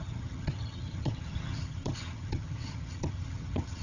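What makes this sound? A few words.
screen tap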